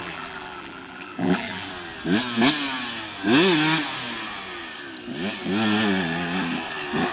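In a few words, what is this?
dirt bike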